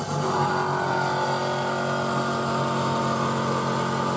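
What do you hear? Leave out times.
Homemade water-cooled stone-cutting saw running.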